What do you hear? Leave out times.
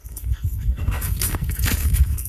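Footsteps crunching irregularly on a stony, snowy trail, with wind rumbling on the microphone.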